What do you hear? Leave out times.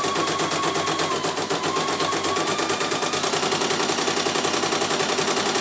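CNY E900 embroidery machine stitching out a design: a rapid, steady chatter of the needle.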